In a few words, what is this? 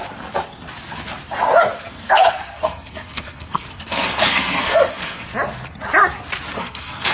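dog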